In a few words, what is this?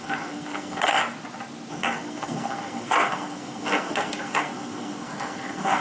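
ornament balls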